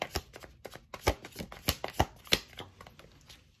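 A tarot deck being shuffled by hand: a quick, irregular run of card flicks and clicks that thins out and fades near the end.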